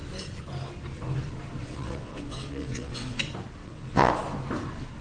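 Cutlery and crockery clinking lightly at a café table, with low background chatter from other diners. About four seconds in there is a brief, loud rush of noise.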